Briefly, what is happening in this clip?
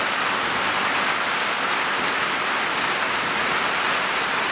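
Heavy downpour hissing steadily.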